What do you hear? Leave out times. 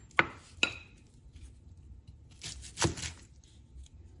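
A red onion being peeled and sliced on a bamboo cutting board.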